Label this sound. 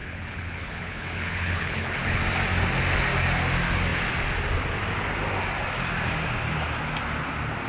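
traffic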